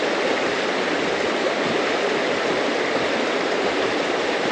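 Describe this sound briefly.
Creek water running steadily over rocks, a continuous rushing.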